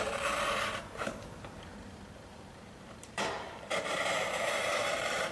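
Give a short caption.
Cutter knife slicing through the side of a cardboard drink carton.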